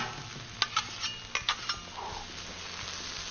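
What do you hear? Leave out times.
Sweet corn sizzling in butter and oil on a Blackstone griddle's hot steel top.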